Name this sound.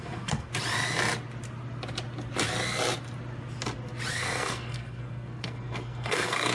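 impact driver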